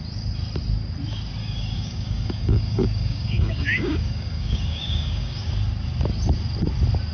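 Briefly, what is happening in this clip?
Steady high-pitched insect drone over a low rumble, with a few sharp soft knocks and a couple of brief chirps.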